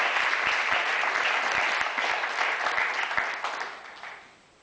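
Audience applauding in a concert hall, the clapping dying away about three and a half seconds in.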